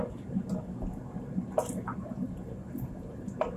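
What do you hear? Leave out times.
Scattered light clicks and knocks from handling a carton of chicken broth and its small plastic screw cap, about eight in all.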